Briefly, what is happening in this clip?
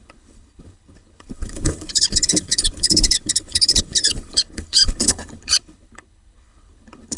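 A female kestrel and a male barn owl scuffling inside a wooden nest box: wings beating and claws scraping and thumping on the box floor and nest litter.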